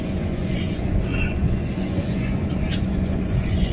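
Steady low road and engine noise heard from inside a moving car's cabin, with a few faint scratchy rubs.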